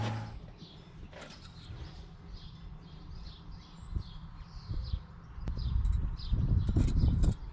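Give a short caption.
John Deere 7810 tractor's six-cylinder diesel running steadily under load while moldboard plowing, heard in several cut-together clips with the drone shifting in pitch at each cut.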